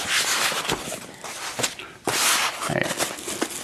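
Cardboard box and foam packaging being handled: a few rustling, scraping swishes with a couple of short knocks as the packing is lifted out and set down on the table.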